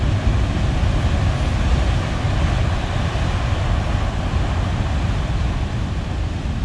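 Heavy storm surf breaking and washing over a rocky shore, a steady roar with a strong low rumble, with wind on the microphone.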